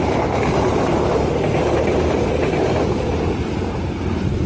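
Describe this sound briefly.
Passenger train carriages rolling past close by, steel wheels running on the rails.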